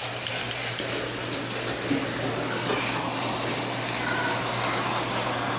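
Handheld gas blowtorch flame hissing steadily as it sears pieces of bluefin tuna in a frying pan, growing slightly louder toward the end. A few clicks sound about half a second in.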